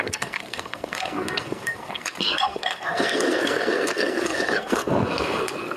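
Close-up eating sounds: slurping noodles with chopsticks clinking against a glass bowl, then a long slurp as the sauce is drunk straight from the tilted bowl.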